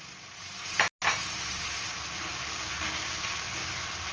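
Onions and green capsicum sizzling in oil in a non-stick pan, with soy, chilli and tomato sauces just poured in, and a slotted spatula stirring them near the end. The sound drops out for a moment about a second in, then the sizzling comes back louder.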